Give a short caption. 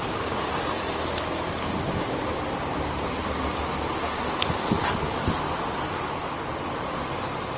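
Street traffic at a city intersection: cars passing, a steady noise with a few brief faint clicks now and then.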